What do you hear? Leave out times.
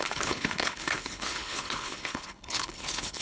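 A sheet of paper.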